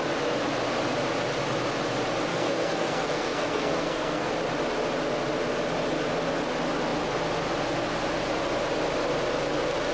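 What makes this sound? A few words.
fan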